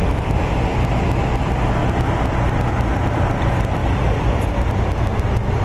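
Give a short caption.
Carrier 90% condensing gas furnace running: a steady low hum and rush of air from its blower and burner, with a few faint ticks.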